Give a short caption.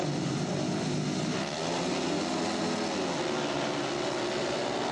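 Several 500cc single-cylinder speedway motorcycles racing together, their engine notes rising and falling and overlapping as the riders accelerate and pass.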